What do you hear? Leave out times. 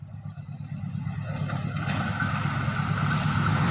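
Diesel-electric locomotive CC 206 13 55 approaching with a growing low engine rumble.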